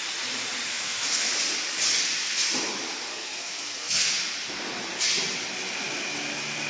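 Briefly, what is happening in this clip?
Automatic edible oil filling and capping line running.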